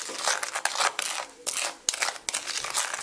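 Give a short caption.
Metal spoon stirring granulated sugar and spices in a plastic bowl: a run of gritty scraping strokes with short pauses between them, as the cinnamon-sugar coating is mixed.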